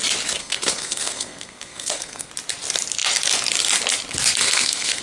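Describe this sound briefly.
Foil packet of diamond painting drills and small plastic zip-lock baggies crinkling as they are handled, in short irregular crackles that come and go.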